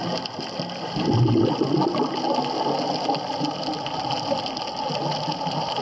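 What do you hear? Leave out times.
Scuba regulator exhalation bubbles heard underwater.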